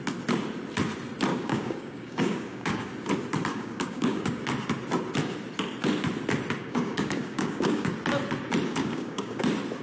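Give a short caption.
Several basketballs bounced on pavement as a percussion piece, their bounces locking into a fast, dense rhythm.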